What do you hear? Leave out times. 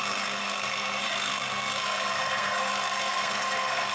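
Drill press motor running with a steady hum while a twist drill cuts into a metal block, with a few faint ticks from the cut.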